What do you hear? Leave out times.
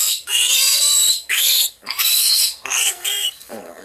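A male piglet screaming in distress while it is held down and castrated with a blade. Short, high squeals come in quick succession.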